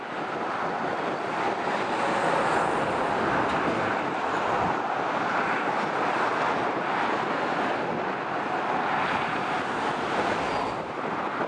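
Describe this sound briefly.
Dual-carriageway motorway traffic: a steady roar of cars and lorries that swells and eases as vehicles pass.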